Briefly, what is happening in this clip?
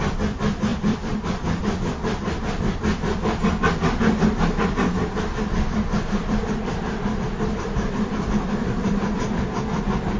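Midland 4F 0-6-0 steam locomotive 43924 pulling away with its train.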